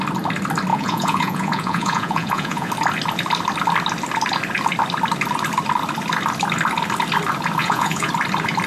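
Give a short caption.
Running water, steady, with many small splashes and drips.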